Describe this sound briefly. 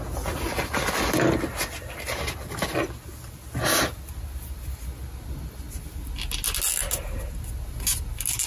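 Small hand tools and parts being handled on a vintage reel-to-reel tape deck's metal mechanism.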